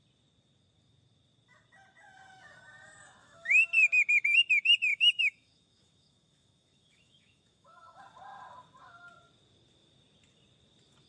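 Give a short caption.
Orange-headed thrush calling.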